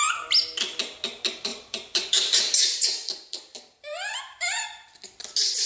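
Baby macaque squealing: a fast run of short, high squeaks, with longer calls that sweep sharply upward in pitch near the start and again about four seconds in.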